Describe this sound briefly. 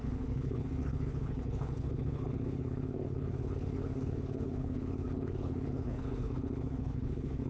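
KTM 1090 Adventure R's V-twin engine running at a steady, low pace as the bike rides up a rocky trail.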